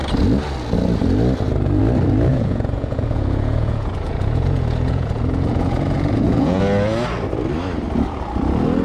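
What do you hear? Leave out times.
Enduro motorcycle engines blipping and revving in repeated bursts over a steady running rumble as the bikes are worked over rock.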